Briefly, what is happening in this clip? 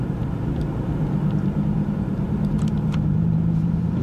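A car engine running with a steady low hum, its pitch drifting slowly up and down as the revs change, heard from inside the vehicle's cabin. A few faint clicks are scattered through it.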